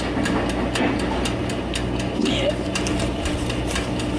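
Mechanical dial timer of a Hamilton Beach countertop toaster oven ticking steadily and faintly, several ticks a second, over a low steady hum from the running oven. The timer is nearly run out.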